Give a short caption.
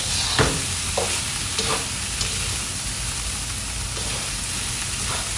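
Cauliflower fried rice with diced vegetables and fish cake sizzling in a wok while a slotted spatula stirs and scrapes it, with a steady hiss and frequent short taps of the spatula on the pan.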